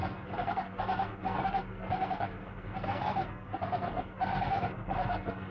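Guinea pig making its soft "hoyo hoyo" chatter: about ten short, repeated calls, roughly two a second. It is the contented sound of a guinea pig in a good mood.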